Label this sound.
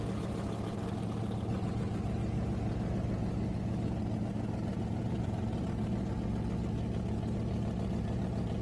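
car engine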